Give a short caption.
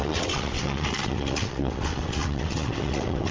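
Motorcycle on the move: a steady low engine and road rumble, with wind rushing over the helmet-mounted microphone.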